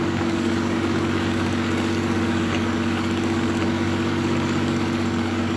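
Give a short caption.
Rolls-Royce Merlin V12 aero engines with propellers idling steadily.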